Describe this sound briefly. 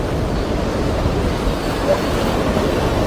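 Rough surf with waves breaking and washing, a steady rush of water noise, with wind buffeting the microphone.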